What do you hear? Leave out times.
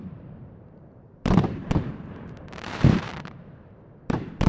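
A 23-shot consumer repeater cake (500-gram cake) firing shot after shot into the air.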